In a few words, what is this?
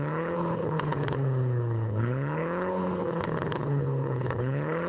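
car exhaust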